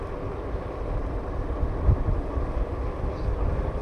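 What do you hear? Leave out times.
Wind buffeting the microphone while riding a Bosch electric bike, a heavy, steady rumble. Under it runs the steady whine of the bike's Bosch mid-drive motor under pedal assist.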